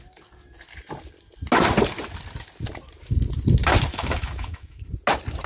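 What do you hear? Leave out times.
A few sharp knocks or cracks.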